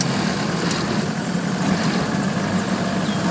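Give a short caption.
Open safari vehicle's engine running steadily at low revs as it drives slowly through the bush.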